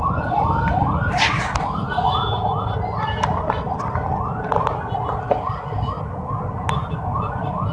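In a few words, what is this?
siren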